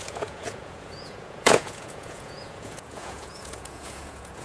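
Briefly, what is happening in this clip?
A valaška shepherd's axe chopping into wood.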